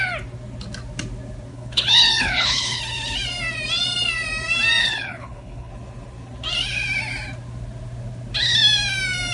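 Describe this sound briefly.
Young kittens meowing over and over: high, thin meows that fall in pitch, some twenty of them, several overlapping as more than one kitten calls.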